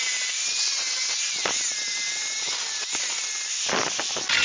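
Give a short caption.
Angle grinder with a flap sanding disc smoothing the welded edges of a steel anvil: a steady motor whine over the hiss of abrasive on steel, dipping briefly a few times.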